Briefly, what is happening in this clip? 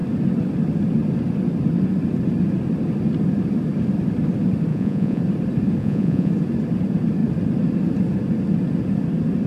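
Steady cabin noise of an Airbus A320 climbing out after takeoff, heard from a seat over the wing. The jet engines and rushing airflow make a deep, even rumble, with a faint steady hum above it.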